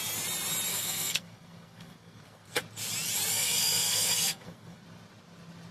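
Cordless drill spinning a step drill bit in the holes of a sheet-metal pizza pan, deburring them, in two short runs. The second run rises in pitch as the motor speeds up, and there is a single click between the two runs.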